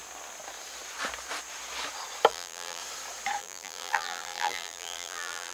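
A knife and a green stick being handled on a wooden board: a few soft knocks, then one sharp tap about two and a half seconds in, as the blade is set in place for batoning. A few faint chirps and a steady high-pitched tone sit in the background.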